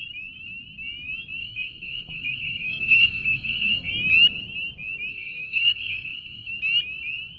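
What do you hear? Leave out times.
A dense chorus of spring peepers: many short, rising peeps overlapping without a break.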